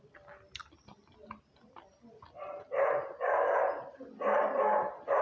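A dog barking: a run of four drawn-out barks about a second apart, starting about halfway through. Before them, only soft chewing and mouth clicks.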